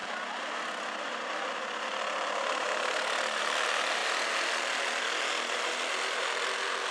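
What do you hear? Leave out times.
A pack of Clone-engine racing go-karts, small single-cylinder four-stroke engines, running flat out together on a dirt oval as one continuous buzzing drone.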